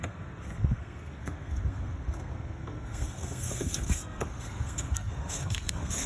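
Handling noise of hands working among the plastic radiator and fan-shroud parts: rustling, scraping and scattered light clicks over a low steady rumble, with louder high-pitched rustling in the second half as the handheld phone is moved about.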